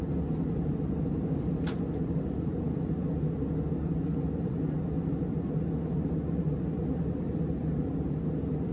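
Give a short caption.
Steady in-flight cabin noise of an Airbus A321-200: a low, even rumble of engine and airflow, with a few faint ticks scattered through it.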